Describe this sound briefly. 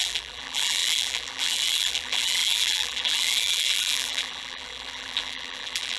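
Timberjack 1470D harvester at work, with a faint steady engine hum throughout.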